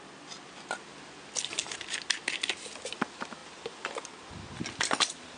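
Light, irregular clicks and taps of a small circuit board and tools being handled on a workbench, with a short cluster of duller knocks about four and a half seconds in.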